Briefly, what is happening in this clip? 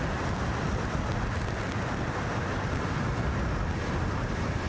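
Steady wind rush on the microphone over the engine and tyre noise of a Honda VTR250, a 250 cc V-twin motorcycle, cruising at highway speed.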